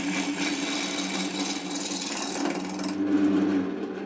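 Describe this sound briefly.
Gouge cutting the outside of an ash blank spinning on a wood lathe: a steady hiss of shavings over the hum of the lathe motor.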